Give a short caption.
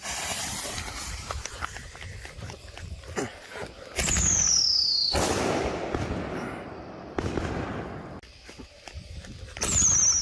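Ground-based consumer firework tubes going off.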